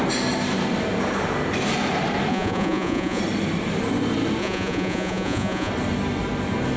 Restaurace na Hlavním nádraží v Plzni. Slovany, Česká republika - Samoobsluha
Samoobsluha na Plzeňském nádraží odpoledne.